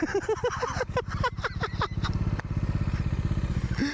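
Motorcycle engine idling with an even, steady pulse, dropping away near the end. Over it, in the first two and a half seconds, a quick run of short high-pitched calls.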